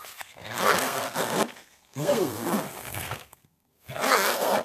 Sound effects > Objects / House appliances
A recording of a small rucksack zip being opened and closed. Fast and slow. Edited in RX11.